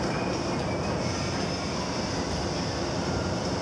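Steady, loud mechanical rumble of the research ship's deck machinery hauling in the seismic airgun array, with a few faint, short squeaks.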